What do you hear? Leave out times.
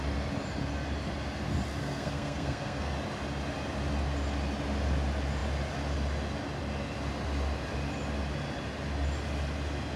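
Autorack freight cars of a BNSF train rolling past, a steady rumble of steel wheels on rail.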